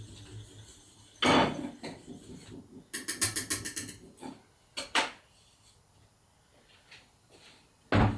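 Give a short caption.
Wire whisk clattering against a stainless steel saucepan.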